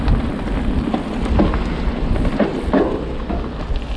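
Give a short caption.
Mountain bike rolling over a dirt trail: tyres crackling on the ground and the bike rattling in short knocks over a low rumble.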